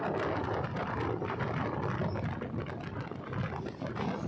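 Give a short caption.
Train running across a steel truss bridge, heard from an open coach door: a steady loud rumble with quick clattering throughout.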